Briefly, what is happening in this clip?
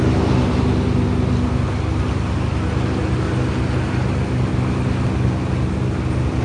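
Steady low engine drone with an even hiss over it, unchanging throughout.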